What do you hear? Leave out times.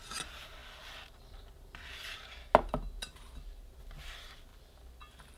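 Chef's knife chopping green onions on an end-grain wooden cutting board.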